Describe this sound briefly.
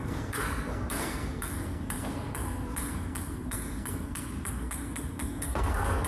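Table tennis rally.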